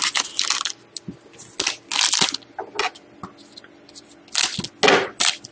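Foil trading-card pack wrappers crinkling as they are handled, and one pack being cut open with scissors: irregular bursts of crackly rustling, three clusters of them.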